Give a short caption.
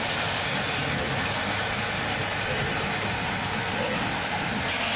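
Rebuilt Bulleid Pacific steam locomotive 34027 Taw Valley starting a heavy ten-coach train, with a loud hiss of escaping steam.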